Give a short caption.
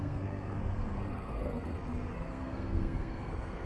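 Street ambience dominated by the low, steady rumble of passing motor traffic, with snatches of people's voices.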